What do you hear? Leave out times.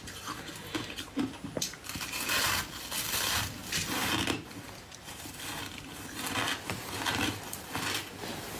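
Close-up biting and chewing of a block of compacted shaved ice, giving irregular crisp crunches throughout.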